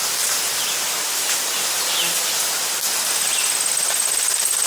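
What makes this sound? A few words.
insect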